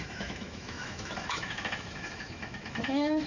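Hand-cranked pasta machine's steel rollers turning as a sheet of pasta dough is fed through: a low, even mechanical running with faint ticks and a sharp click about one and a half seconds in. A short voice sound comes near the end.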